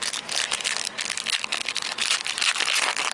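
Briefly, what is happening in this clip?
Plastic wrapper of a baseball card pack crackling as it is torn open by hand.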